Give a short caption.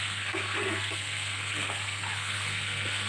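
Macaroni being stirred and tossed in a hot metal kadhai, frying with a steady sizzle, with frequent short scrapes and clicks of the metal spatula against the pan. A steady low hum runs underneath.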